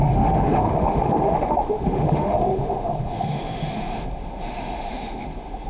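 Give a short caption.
Scuba diver breathing through a regulator underwater: a short hiss on each inhale.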